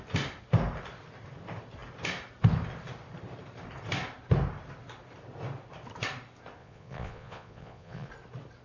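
Hand-operated carpet stretcher being set and pushed along the wall, each stroke a sharp clack followed a moment later by a dull thump, about every two seconds, four times, with lighter knocks near the end.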